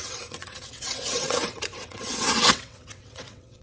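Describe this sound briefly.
Paper label being peeled and torn off a cardboard tube can of refrigerated cinnamon roll dough.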